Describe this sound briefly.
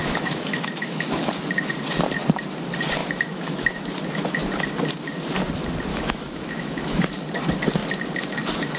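Small bell on a hunting setter's collar, ringing in quick irregular clusters as the dog works through the undergrowth, over crackling of twigs and dead leaves underfoot.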